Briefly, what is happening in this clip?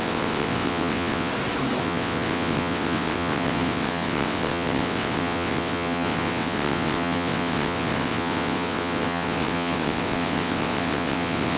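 Steady rushing of flowing stream water, constant and unbroken.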